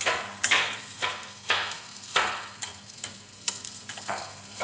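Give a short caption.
Food sizzling in oil in a frying pan on a gas stove while a spatula stirs and scrapes it, making many short scrapes and taps against the pan.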